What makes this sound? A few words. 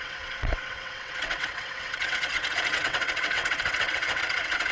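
wood lathe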